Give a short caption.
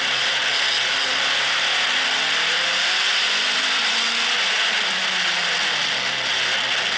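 Outlaw stock car engine at racing speed, heard from onboard.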